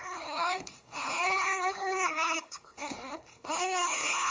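Newborn baby fussing: three drawn-out, wavering cries, the middle one the longest.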